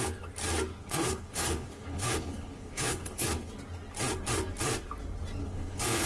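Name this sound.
sewing machine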